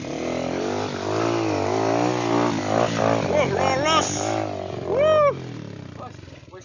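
Trail dirt bike engine running at low revs while the bike is ridden over loose rocks, with people yelling drawn-out 'whoa' calls over it; one loud shout comes about four and a half seconds in, and the sound falls away after it.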